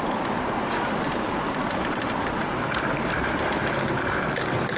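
Road and wind noise from riding a small electric scooter along a street: a steady rushing hiss with tyre rumble and a few light clicks and rattles from about three seconds in.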